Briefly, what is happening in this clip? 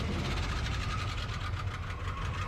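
Old pickup's carbureted V8 idling with a fast, even lifter tap from the valve train, tap, tap, tap: the owner puts it down to the top end not getting oil.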